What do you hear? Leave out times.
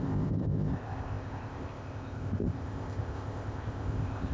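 Street traffic at a city intersection.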